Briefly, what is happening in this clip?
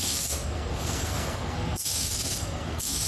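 Gravity-feed automotive spray gun hissing in four short bursts as the trigger is pulled, putting a first pass of base coat on a helmet. An air compressor's steady low hum runs underneath.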